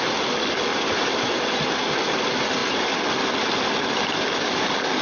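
Chicken pieces simmering in a dark rawon-spiced sauce in a wok: a steady sizzle and bubble.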